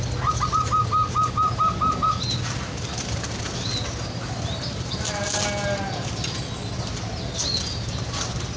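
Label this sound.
munia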